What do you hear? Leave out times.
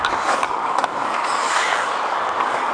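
Ice skate blades scraping and gliding on rink ice during hockey play.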